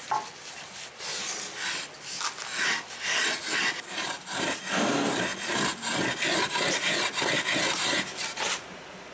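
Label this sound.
power drill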